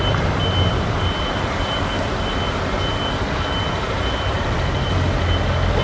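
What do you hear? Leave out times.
Reversing alarm on a construction vehicle.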